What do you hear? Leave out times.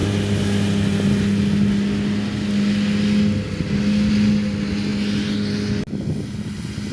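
Case Farmall 115U Pro tractor running under load with its Kuhn FC 313 disc mower spinning through grass: a steady deep hum under a rushing wash of noise that swells and fades.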